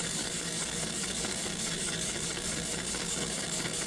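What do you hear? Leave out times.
Laser engraver marking a logo into a silver coin: a steady fan hum and whine with a fine, rapid, even buzz from the laser working the metal.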